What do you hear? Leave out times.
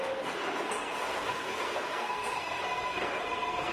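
R143 subway train pulling into an underground station and slowing, with a steady rumble of wheels on rail.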